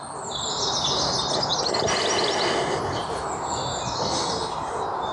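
Songbirds chirping and singing in quick repeated high notes over steady outdoor background hiss.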